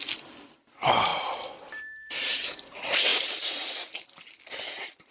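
Hand-pulled jjajangmyeon noodles in black bean sauce being slurped up in four long, wet slurps, close to the microphone.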